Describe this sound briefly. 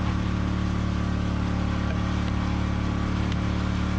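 Small gasoline engine of a hydraulic log splitter running steadily.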